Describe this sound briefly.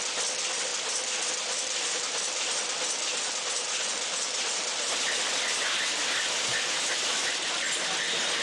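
Power looms weaving woollen cloth: a loud, dense, fast mechanical clatter that runs on without pause.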